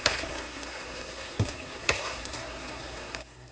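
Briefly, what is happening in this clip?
Beef and squash blossoms sizzling in a frying pan as they are stirred with wooden chopsticks, which click against the pan a few times.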